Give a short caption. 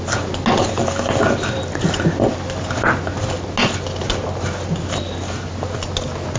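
Sparse small clicks, crackles and light knocks of hands working food: garlic cloves being peeled and broken over a clay mortar.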